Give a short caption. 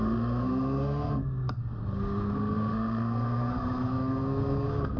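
Ford Focus RS's 2.3-litre turbocharged four-cylinder engine.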